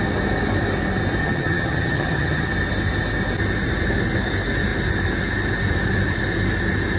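Dried apricots boiling in a pot of water on a gas stove: a steady, even bubbling noise.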